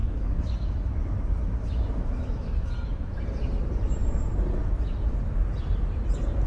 Stallschreiberstraße, Berlin Kreuzberg - residential area, inner yard ambience
Stallschreiberstraße, Berlin Kreuzberg, ambience at an abandoned littel playground between the house, autumn Sunday afternoon
(Sony PCM D50, DPA4060)
Deutschland, 8 November 2020